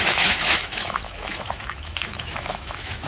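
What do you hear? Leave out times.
A Dansung-gae puppy eating soft wet food from a stainless steel bowl.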